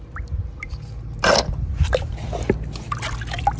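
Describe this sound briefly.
Water splashing and dripping.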